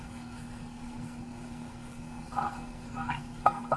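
A paper towel rubbing oil over a cast-iron Dutch oven lid, with short scratchy wiping noises and two sharp clinks near the end, over a steady low hum.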